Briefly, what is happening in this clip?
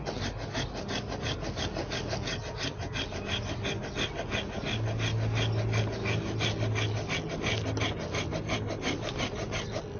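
Hand pruning saw cutting through a tugas (Vitex parviflora) branch.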